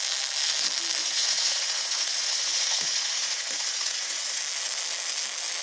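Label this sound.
welding arc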